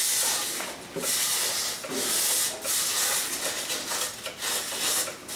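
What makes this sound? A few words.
scraping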